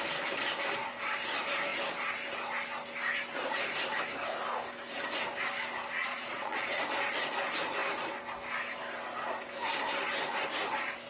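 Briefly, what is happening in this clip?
Wooden spatula stirring and scraping across the bottom of a metal frying pan, working a roux-thickened sauce as it thickens on the heat. The scraping is continuous and uneven, coming in repeated strokes.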